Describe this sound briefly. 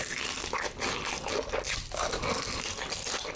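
Close-miked chewing and biting of a honey chicken drumstick: a dense, continuous run of quick wet clicks and crackles from the mouth.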